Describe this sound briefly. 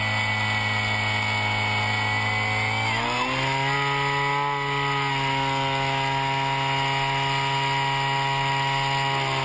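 RC model plane's motor and propeller running close by at changing throttle.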